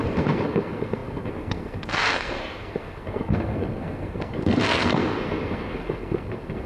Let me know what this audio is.
Soundscapes > Urban
Fireworks, 5th Novemeber
ORTF recording off bonfire night in full swing in Glasgow's east end. Line Audio CM4's.
bonfire-night, city, cityscape, field-recording, fireworks